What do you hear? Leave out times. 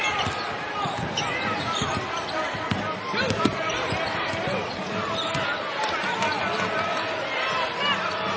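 A basketball being dribbled on a hardwood court, with sneakers squeaking on the floor, over the steady murmur of an arena crowd.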